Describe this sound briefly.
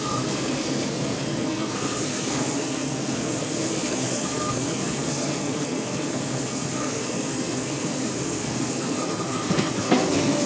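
Single-pass UV inkjet printer running as it feeds cardboard along its roller conveyor.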